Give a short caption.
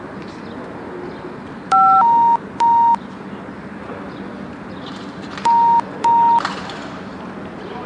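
Touch-tone telephone keypad being dialled.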